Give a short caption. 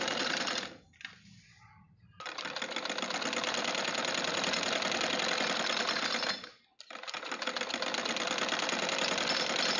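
Domestic sewing machine stitching a seam through cotton fabric.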